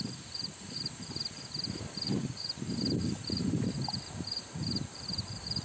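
Insects chirping in a quick, even pulse of about three or four chirps a second over a steady high insect drone. Soft low scuffs and thumps come and go over it, loudest about two to three seconds in.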